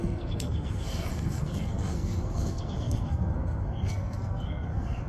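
Outdoor evening ambience: a steady low rumble with a few short, high bird chirps in the second half, and a single click about half a second in.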